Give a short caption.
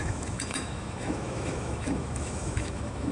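Hex key turning a set screw in the hub of a metal crank handwheel as it is tightened: light metallic clicks and clinks.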